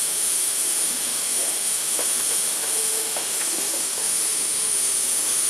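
Dental suction hissing steadily during orthodontic chairside work, with a few faint clicks.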